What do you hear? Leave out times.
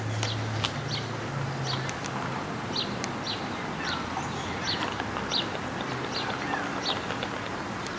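Outdoor ambience of small birds chirping in short, scattered calls over a low background hum.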